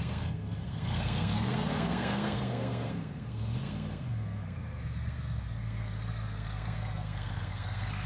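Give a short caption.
Ford pickup mud truck's engine revving and running under load as it drives through muddy water.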